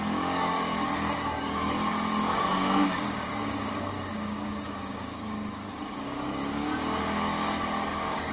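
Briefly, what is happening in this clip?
Yamaha Grizzly 550 ATV's single-cylinder engine pulling the quad along a muddy dirt track. The revs rise and fall with the throttle.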